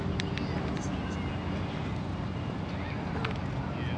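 Outdoor city ambience: a steady low rumble of distant traffic, with faint voices of passers-by and a few short clicks.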